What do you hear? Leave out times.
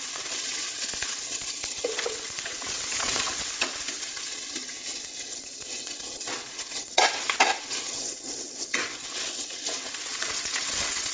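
Chopped onions sizzling in hot oil in a nonstick frying pan, with a steady frying hiss, stirred now and then with a wooden spatula that gives a few short scrapes and taps against the pan.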